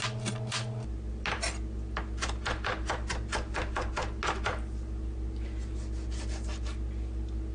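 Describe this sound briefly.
Kitchen knife chopping on a cutting board.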